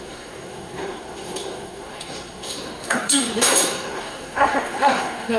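Sharp metallic clicks and clinks as a weight-pull harness is clipped to the cart, followed near the end by a short pitched vocal sound.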